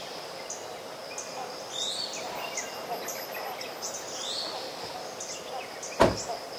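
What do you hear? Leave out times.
Forest ambience: a steady high insect drone with a repeated ticking call, and short chirping calls of small birds.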